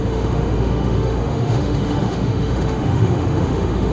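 Steady drone of a truck's engine and road noise heard inside the cab while driving. The sound cuts off abruptly at the very end.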